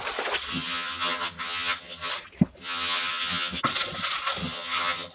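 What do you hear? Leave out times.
Scrubbing a metal cooking pot while washing dishes.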